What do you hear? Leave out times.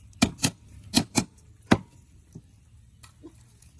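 Meat cleaver chopping lemongrass stalks on a wooden stump chopping block: about twenty sharp chops in uneven clusters.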